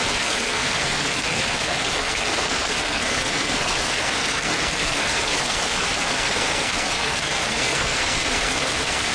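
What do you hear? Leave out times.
Waterfall pouring, a steady, unbroken rushing of falling water.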